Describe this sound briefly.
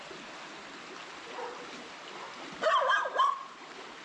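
Dog barking.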